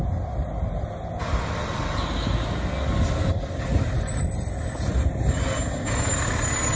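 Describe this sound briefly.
Fire trucks' engines running as the apparatus moves past, a steady rumble with a few short sharp sounds.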